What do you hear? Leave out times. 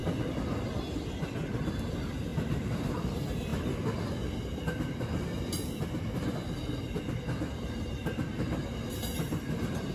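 Grain hopper wagons of a freight train rolling past: a steady rumble of steel wheels on the rails.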